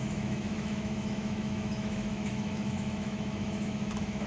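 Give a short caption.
Steady low hum of background machine noise in a small room, unchanging throughout.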